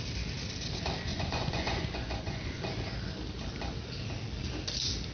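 Hobby servo motors of a small desktop robot arm moving, with scattered faint ticks and clicks and one sharper click about four and a half seconds in.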